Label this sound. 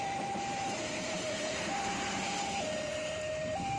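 level crossing alarm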